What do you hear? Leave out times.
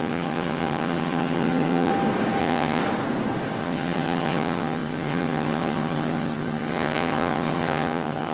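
Boeing 777 freighter's GE90 jet engines running as the aircraft rolls on the ground.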